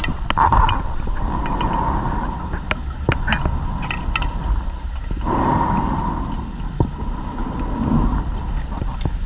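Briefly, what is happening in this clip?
Scuba diver breathing underwater.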